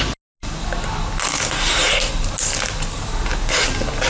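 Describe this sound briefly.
Close-up eating sounds of frozen desserts.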